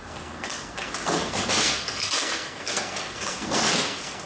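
Adhesive tape being peeled off a car door's window glass: several short noisy rips, the loudest near the end.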